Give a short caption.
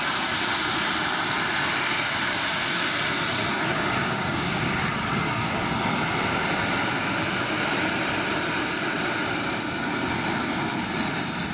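Giant-scale RC model Avro Vulcan's jet turbines running on the ground: a loud, steady rushing hiss with several high whines that waver up and down in pitch.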